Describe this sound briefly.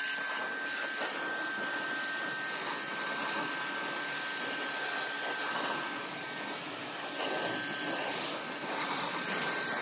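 STARQ ST-25 electric pressure washer spraying a high-pressure water jet onto a motorcycle, rinsing off shampoo foam: a steady hiss of spray, with a thin high whine that fades in and out.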